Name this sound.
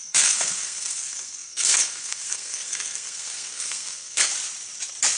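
wood chopping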